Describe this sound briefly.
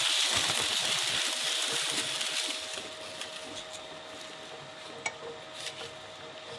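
Twin-shaft shredder crushing a plastic bag of peanut puff snacks: crinkling packaging and crunching puffs in three loud spells.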